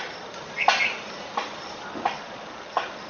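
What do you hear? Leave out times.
Steady high-pitched insect drone.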